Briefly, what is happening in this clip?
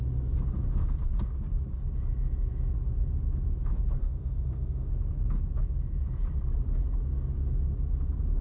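2005 Opel Meriva with its 1.4-litre, 90 hp four-cylinder petrol engine driving along: a steady low engine and road rumble. A few brief clicks or knocks sound over it.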